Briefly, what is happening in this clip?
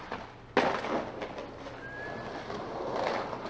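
Skateboard wheels rolling over a rough cobblestone bank, with several sharp clacks of the board hitting the ground.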